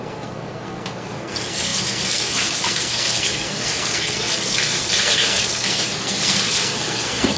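Kitchen faucet running steadily into a sink, turned on about one and a half seconds in and shut off near the end.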